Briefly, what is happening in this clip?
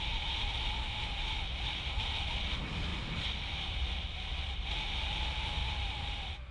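Bicycle riding along an asphalt path: wind buffets the microphone over a steady low rumble and hiss from the wheels.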